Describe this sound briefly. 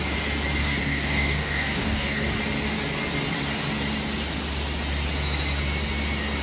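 Automatic hydraulic hinge assembly machine running: a steady low mechanical hum.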